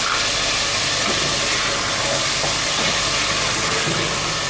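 Beef pieces frying in hot oil in a deep pot, a steady sizzle, with a few light knocks of a wooden spoon stirring the meat and spices.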